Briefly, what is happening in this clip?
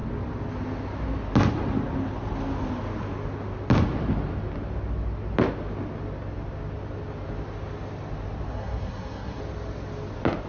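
Aerial fireworks bursting.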